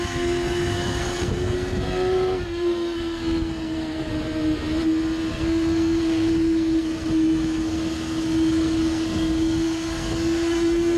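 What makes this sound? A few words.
motorcycle engine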